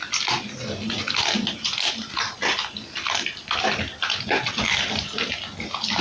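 A dog chewing and biting its food, with irregular sharp crunches and wet clicks of its jaws, several a second.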